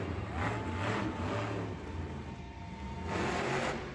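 Monster truck's supercharged V8 running hard in an arena, with two loud bursts of throttle, about half a second in and again near the end, as the truck accelerates up a ramp and jumps.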